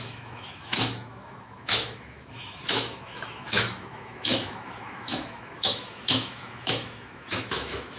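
Thick glossy white slime popping and clicking as fingertips press into it and release, about a dozen sharp wet pops spaced roughly a second apart.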